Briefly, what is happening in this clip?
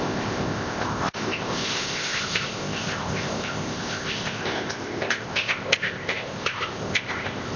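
Street-food stall cooking: repeated sharp metal clanks and knocks over a steady hiss of frying.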